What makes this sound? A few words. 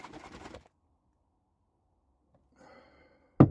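shaker bottle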